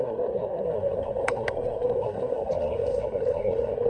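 Huina 1592 RC excavator suddenly starts up with a loud, steady buzzing drone that holds without change, with a few sharp clicks near its start and again about one and a half seconds in.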